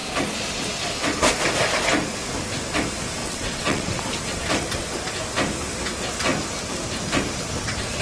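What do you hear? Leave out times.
Alishan Forest Railway's SL21, a Shay-type geared steam locomotive with vertical cylinders, running on the narrow-gauge track.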